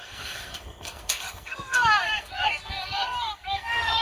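Distant, high-pitched shouts and calls from players on the field, starting about halfway through, over a steady low rumble.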